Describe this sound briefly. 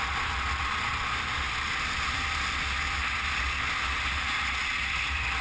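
Racing kart engine running at speed, with wind rumbling on the microphone.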